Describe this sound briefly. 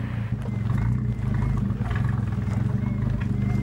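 Car engine running with a low, steady hum.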